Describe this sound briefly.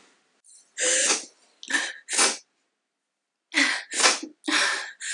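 A woman crying: a run of short sobbing breaths and sniffles.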